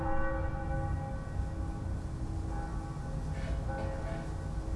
Berlin Bürknerstr., backyard window - easter bells
easter bells heard in my backyard